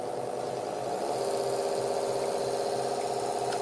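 Small brushed DC hobby motor running on a low-voltage bench power supply: a steady motor whine with a high brush hiss. About a second in its tone shifts and it gets slightly louder. Two short sharp clicks come near the end.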